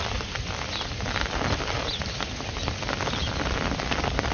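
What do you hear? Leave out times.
Heavy rain falling steadily on surfaces, with scattered drop ticks and a low wind rumble underneath.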